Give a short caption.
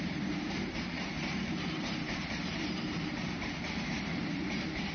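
Indian Railways goods train's hopper wagons rolling past at close range: a steady loud rumble of steel wheels on the rails with a clatter over the rail joints.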